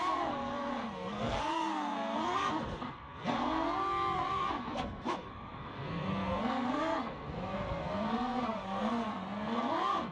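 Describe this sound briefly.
Onboard sound of an FPV racing quadcopter's Lumenier 2204 2300 kV brushless motors and 5-inch props whining, the pitch swooping up and down constantly with the throttle during freestyle flying. The sound drops briefly a few times as the throttle is cut.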